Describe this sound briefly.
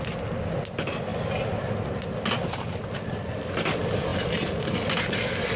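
Steel tapping bar poking and scraping in the tap hole of a clay bloomery furnace while slag is being tapped, giving scattered sharp clicks and crunches. Under it runs the steady rushing noise of the furnace fire.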